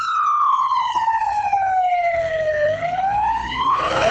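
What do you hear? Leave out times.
Emergency siren on a rescue-service van, wailing.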